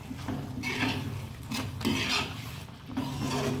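A slotted metal spatula scraping and stirring thick paneer-and-pea gravy in a metal kadhai, in several strokes.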